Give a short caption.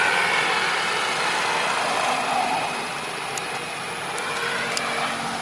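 Outdoor rumble of passing road vehicles, the noise swelling and fading several times as they go by.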